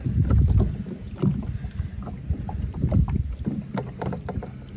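Uneven low rumble and scattered knocks from a small fishing boat on the water, with wind buffeting the microphone.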